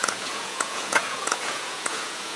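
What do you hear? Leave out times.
Computer mouse clicking.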